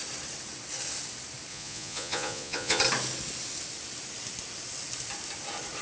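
Ground turkey patties sizzling steadily on a hot grill's grates as they are seared for grill marks, with a few short scrapes of a metal spatula against the grate, the loudest about two and a half seconds in.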